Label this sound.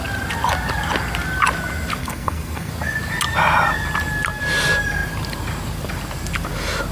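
chewing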